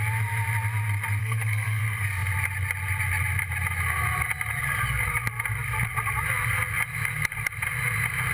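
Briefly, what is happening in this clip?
Redline Revolt off-road buggy's engine running under way, heard from the cockpit, its pitch falling and rising several times as the throttle is eased off and opened again, with a few sharp knocks.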